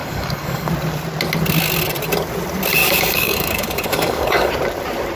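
Bicycle rolling over paving stones, with wind noise on the microphone and scattered clicks and rattles from the bike over the paving; one sharp knock about four and a half seconds in is the loudest.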